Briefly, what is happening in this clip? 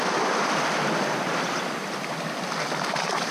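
Small surf breaking and washing up the sand, rising and falling in slow surges.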